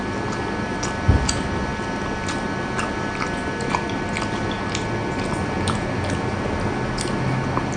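A man chewing and biting soft cooked eggplant, with scattered wet mouth clicks and smacks. A single low thump comes about a second in, over a faint steady hum.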